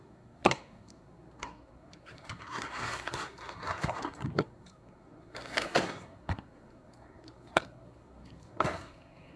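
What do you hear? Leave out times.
Close-miked eating sounds.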